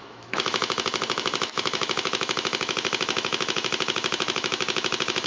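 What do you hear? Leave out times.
A Bob Long Victory paintball marker, near new and not yet broken in, firing rapid, evenly spaced shots in three long strings.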